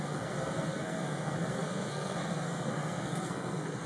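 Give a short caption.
Vehicle engines running steadily with gravel road noise, heard from inside a slow-moving car's cabin.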